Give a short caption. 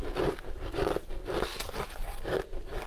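Purple-coloured crushed ice being bitten and chewed.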